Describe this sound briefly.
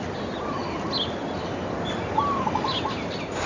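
Wild birds calling over a steady background hiss of forest ambience: repeated short, arched whistled calls with scattered higher chirps.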